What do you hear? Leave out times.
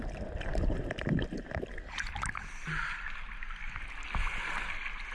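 Underwater bubbling and clicking with a low rumble as the camera moves through the water.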